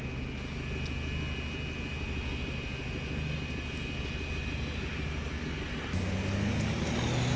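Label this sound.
engine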